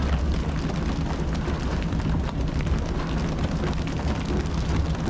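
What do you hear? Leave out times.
Steady hum of the fishing boat's engine under a constant rush of water from the hull's sprayers and splashing at the sides.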